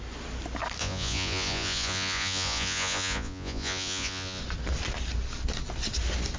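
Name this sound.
handling noise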